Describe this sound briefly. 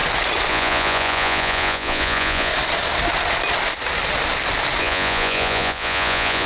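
Maggi noodle fingers deep-frying in hot oil in a kadai: a steady crackling sizzle.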